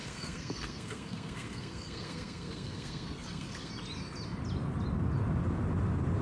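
Small birds chirping and twittering in quick, high calls. A low rumble swells in over the last couple of seconds as the chirps fade.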